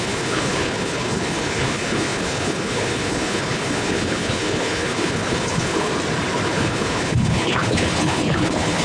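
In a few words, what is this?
pouring water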